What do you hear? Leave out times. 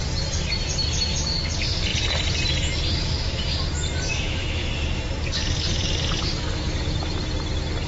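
Several small songbirds singing and calling in short phrases and trills, one after another, over a steady low background rumble.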